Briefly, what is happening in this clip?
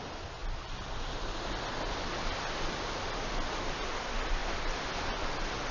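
Surf breaking on the shore with wind buffeting the microphone.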